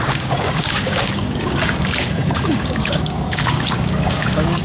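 Shallow muddy pond water trickling and splashing as hands scoop and stir through it, with many small scattered splashes.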